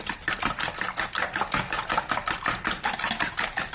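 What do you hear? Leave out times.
Fork beating raw duck eggs in a plastic bowl.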